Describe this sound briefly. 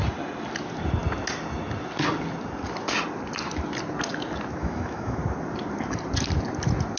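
Chewing and wet mouth sounds of a man eating red snapper head and rice by hand: soft smacks and chews throughout, with scattered short clicks.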